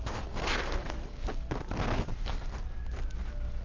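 Handling noise: irregular scratching and rubbing on a handheld phone's microphone.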